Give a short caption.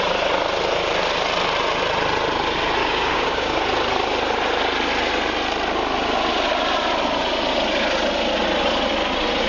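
Airbus H145 helicopter's turbine engines and rotors running steadily in close flight. The pitch of the rotor and turbine noise slowly rises and falls as the aircraft moves.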